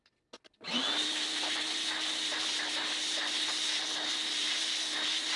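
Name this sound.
vacuum cleaner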